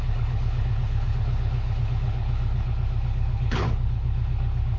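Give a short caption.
Subaru Forester's EJ20 turbo flat-four idling steadily after an oil change.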